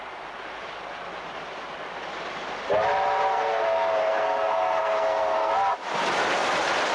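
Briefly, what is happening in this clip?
Steam locomotive approaching.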